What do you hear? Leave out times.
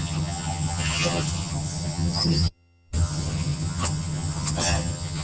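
Shallow pool water splashing and sloshing as monkeys wade and a baby monkey swims.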